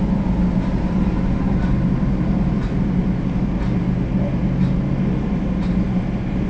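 Chopped onions and whole spices frying in oil in a karahi on a gas burner, sizzling steadily over a constant low hum.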